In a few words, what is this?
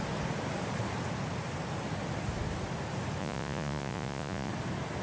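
rain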